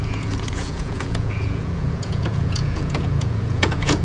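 Plastic clicks and knocks of a corrugated exhaust hose being handled and fitted onto the top of an EcoFlow Wave 2 portable air conditioner, a few sharper knocks near the end, over a steady low hum.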